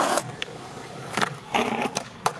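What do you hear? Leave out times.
Skateboard tricks on concrete: sharp pops and slaps of the board.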